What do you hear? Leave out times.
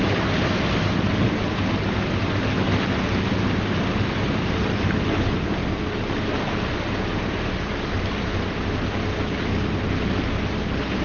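Sydney harbour ferry under way: its engines run with a steady low drone while the propeller wash churns the water in a constant rushing hiss, with some wind on the microphone.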